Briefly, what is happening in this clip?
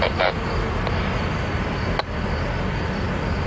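Diesel locomotives of an approaching BNSF train rumbling steadily in the distance.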